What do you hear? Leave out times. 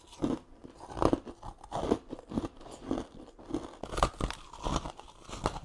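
Mouth chewing and crunching frost ice: a dense, irregular run of crisp crunches and bites, with no pause.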